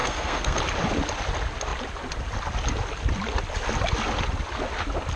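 Wind blowing across the microphone and small waves lapping and splashing on the rocky shoreline, a steady rush scattered with light splashes.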